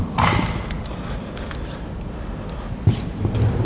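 Two sharp thumps: a loud one about half a second in and a softer one about three seconds in, with faint handling noise between them.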